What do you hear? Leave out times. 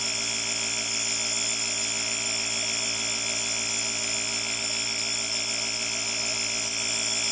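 Nebulizer compressor running steadily, a motor hum with a whine, under an even hiss of air and medication mist through the mask.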